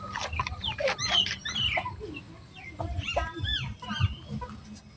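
Farmyard chickens clucking, a scatter of short, fairly faint calls, some of them sliding up or down in pitch.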